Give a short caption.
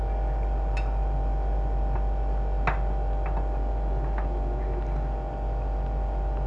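Steady electrical hum.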